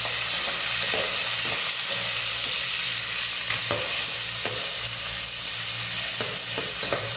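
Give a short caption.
Garlic, onion, tomato and ginger sizzling in hot oil in a stainless steel pot while a metal spatula scrapes and clicks against the pot as they are stirred.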